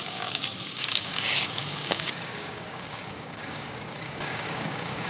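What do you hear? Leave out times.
Small electric motors of a wire-powered wooden toy loader running, its plastic wheels and bucket rolling and scraping over concrete and sand, with scattered clicks.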